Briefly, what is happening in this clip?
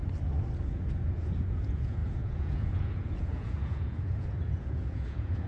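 Steady low outdoor rumble with no clear single source.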